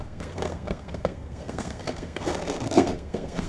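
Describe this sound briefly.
Cardboard packaging scraping and sliding as a box is handled, in several short brushing bursts.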